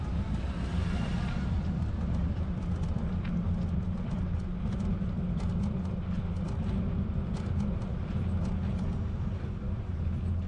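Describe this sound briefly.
Wind buffeting the camera microphone, heard as a steady low rumble.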